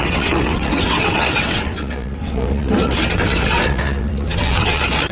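Komatsu bulldozer working: a steady low engine rumble under dense metallic clanking and scraping, typical of a crawler's steel tracks and blade.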